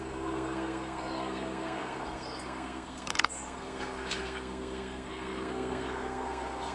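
A steady mechanical hum holding one pitch throughout, with two short high chirps early and a sharp knock about three seconds in.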